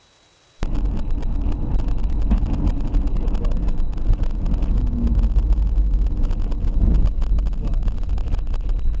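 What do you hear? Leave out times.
Car in-cabin road and wind noise picked up by a dashcam microphone at highway speed.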